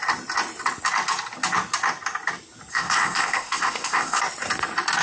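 Rapid, irregular light ticking and clicking from the electrically heated boiler of a Wilesco D24 model steam engine as it comes up to pressure, at about half a bar.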